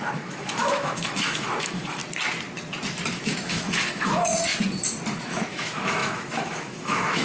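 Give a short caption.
Two dogs playing tug-of-war over a rope toy, giving a few short whines and yips now and then among soft scuffling and clicking sounds.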